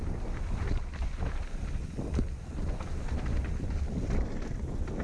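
Wind buffeting a helmet-mounted camera's microphone during a fast mountain bike descent on a dirt trail, a steady low rumble, with frequent clicks and knocks from the bike rattling over the rough ground.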